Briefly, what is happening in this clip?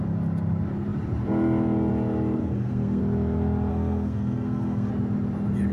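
Dodge Charger R/T's 5.7-litre HEMI V8 heard from inside the cabin at highway speed, a steady engine drone.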